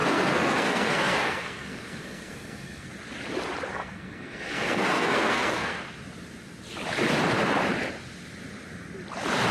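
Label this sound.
ocean waves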